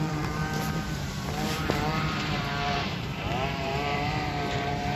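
An engine running over a steady low hum, its higher note rising and falling in pitch several times.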